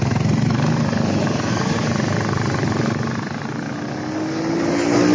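Motorcycle engine running on the move with heavy wind and road noise; in the last couple of seconds its pitch rises steadily as it accelerates.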